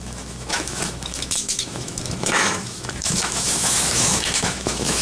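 Cardboard shipping box handled along a freshly cut tape seam: scattered knocks and scrapes of hands on the cardboard, with a longer rasping scrape a little past the middle as a hand slides along the top edge.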